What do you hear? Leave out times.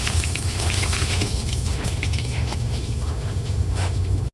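Water from a garden hose lying on concrete, its stream spattering and trickling over the wet pavement.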